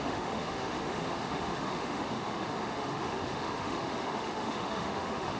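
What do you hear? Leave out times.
Boiling hot spring churning hard.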